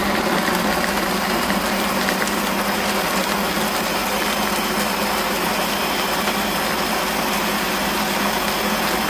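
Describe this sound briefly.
Ninja countertop blender running at high speed, blending herbs and water into a green puree: a loud, steady motor whir that starts abruptly.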